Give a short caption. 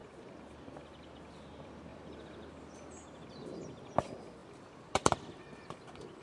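A football being kicked on grass: a few sharp thuds.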